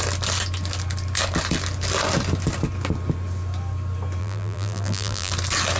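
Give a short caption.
Foil trading-card pack wrappers crinkling and tearing as packs are ripped open by hand, in several bursts with short pauses between them. A steady low hum runs underneath.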